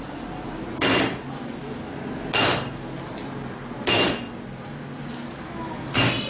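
Soft yeast bun dough slapped down hard by hand onto a stone worktop while being kneaded, four slaps about a second and a half apart.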